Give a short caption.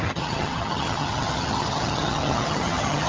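Steady city road-traffic noise, a rumble of passing vehicles.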